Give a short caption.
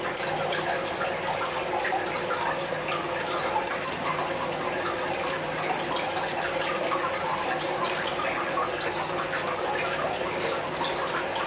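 A steady rushing background noise with a faint low hum, sounding like running water, with small faint clicks scattered through it.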